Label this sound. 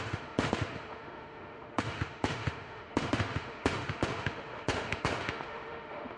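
fireworks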